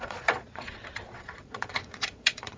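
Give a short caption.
Accordion-folded craft paper being handled and pressed into a rosette: crinkling with a string of small, irregular clicks.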